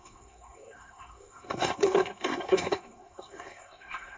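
A quick cluster of clicks and clatter, a bit over a second long, from small parts and tools being handled on a workbench, with a couple of faint ticks near the end.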